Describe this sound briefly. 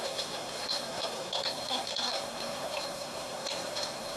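Wood fire crackling and popping.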